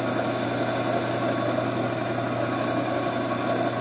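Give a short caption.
Gryphon C-40 diamond glass band saw running steadily while its water-cooled blade grinds through a sheet of glass, giving a constant low hum with a thin high whine above it.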